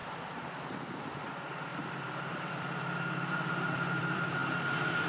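MARC Siemens SC-44 Charger diesel locomotive approaching at speed, its engine drone and a steady high whine growing louder as it nears.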